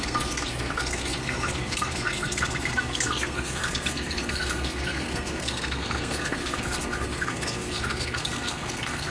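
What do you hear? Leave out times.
Water dripping and trickling steadily in a turtle tank: a quiet patter of small drops over a faint steady hum.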